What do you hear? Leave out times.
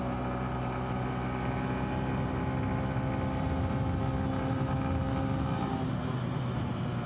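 Small 10-horsepower motorcycle engine pulling at wide-open throttle, its note steady and rising slightly.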